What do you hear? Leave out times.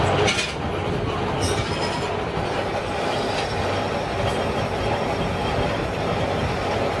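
Gear-cutting machine, likely a gear hobber, cutting teeth into a stack of steel motorcycle sprocket blanks: a steady, loud mechanical running and grinding of the cut.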